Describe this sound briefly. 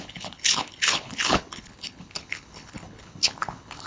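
A dog crunching and chewing a dried capelin (smelt) treat.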